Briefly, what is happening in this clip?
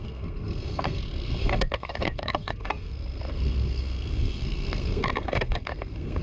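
BMX bike rolling over asphalt and concrete.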